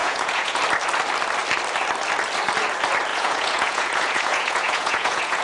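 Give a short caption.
Audience applauding steadily after a lecture.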